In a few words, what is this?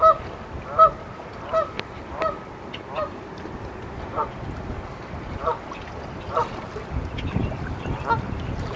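goose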